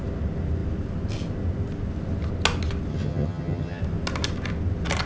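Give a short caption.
Scattered plastic clicks and light knocks from hands fitting an RC car's plastic battery holder and its wiring.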